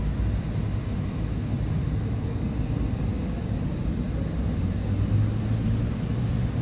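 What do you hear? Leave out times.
Steady, muffled underwater rumble and hiss picked up by a submerged camera in a test tank.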